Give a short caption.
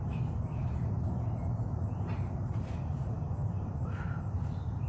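Outdoor ambience: scattered short bird calls over a steady insect drone and a low, even hum.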